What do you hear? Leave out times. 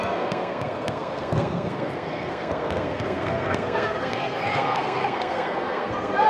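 Futsal ball being kicked and thudding on a wooden sports-hall floor, amid indistinct shouting voices of players and spectators.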